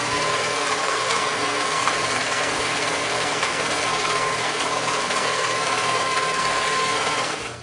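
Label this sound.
sewing machine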